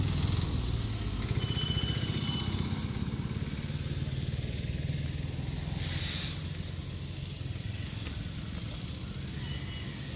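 Road traffic: vehicle engines running with a steady low rumble, a car passing about five and a half seconds in, and a brief high tone about one and a half seconds in.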